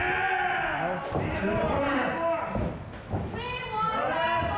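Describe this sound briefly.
Young voices shouting and yelling over one another, with occasional thuds and slams of impacts.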